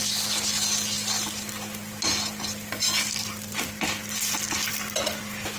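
Steel spatula scraping and knocking against a hot pan as it is worked under a thin roti to loosen it, with a faint sizzle at the start. The sharpest knock comes about two seconds in, followed by several lighter scrapes and taps.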